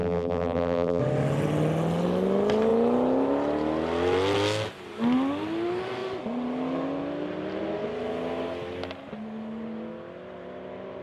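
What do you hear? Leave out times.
Koenigsegg supercars' twin-turbo V8 engines accelerating hard away from a standstill, the revs climbing in repeated rising sweeps.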